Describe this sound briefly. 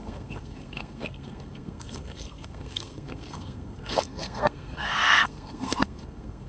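Close-miked eating sounds: chewing and mouth smacking.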